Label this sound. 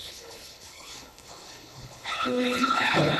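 rooster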